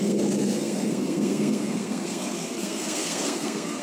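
Heavy rain falling, mixed with motorbike traffic passing on the wet road, the loudest pass coming just after the start.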